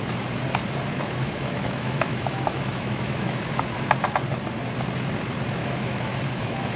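Scrambled egg, stink beans and chilli frying in a non-stick pan while a spatula stirs it: a steady sizzle over a low hum, with a few sharp clicks of the spatula against the pan, several in quick succession about four seconds in.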